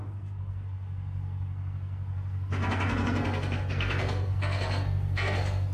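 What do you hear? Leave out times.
Motor boat's engine droning steadily, heard on board while under way.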